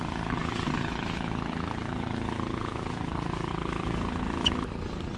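A boat's engine running steadily, a low even drone, with the boat under way on the sea.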